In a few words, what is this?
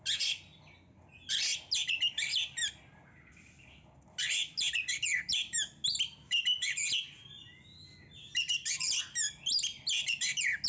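magpie-robin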